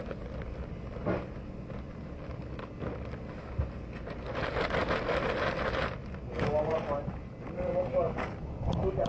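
A plastic bag of fishing groundbait crinkling as it is handled, loudest for about a second and a half in the middle, followed by a faint voice and a couple of sharp clicks near the end.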